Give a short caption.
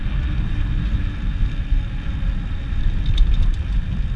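Bicycle riding along an asphalt trail into a headwind: wind rumbling on the handlebar camera's microphone over steady tyre noise, with occasional light ticks and rattles from the bike.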